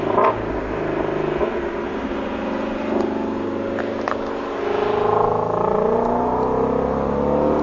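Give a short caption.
Ford Shelby GT350's flat-plane-crank V8 approaching from a distance.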